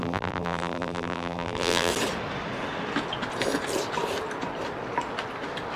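Eating sounds from bowls of beef-and-radish soup: a short slurp from a spoon about two seconds in, then small clicks of spoons and chopsticks against ceramic bowls and soft chewing.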